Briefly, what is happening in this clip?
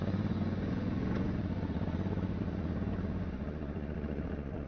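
2021 Honda Africa Twin 1100 DCT's parallel-twin engine, stock exhaust, heard while riding.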